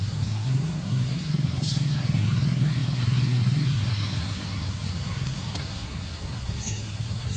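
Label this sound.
vehicle engine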